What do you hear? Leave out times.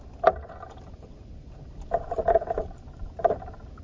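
Small wooden outrigger boat (banka) on the sea: water slapping and sloshing against the hull over a steady low rumble, with scattered knocks and clatter on board.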